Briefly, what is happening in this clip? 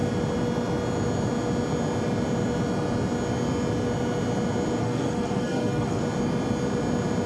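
Learjet business jet cabin in flight: a steady drone of engine and air noise with a constant hum, unchanging throughout.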